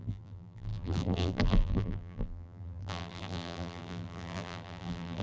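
Things clattering and rustling as a hand rummages in a plywood storage box, a quick run of knocks and scrapes. About three seconds in this cuts to a steady hiss with only a few small knocks.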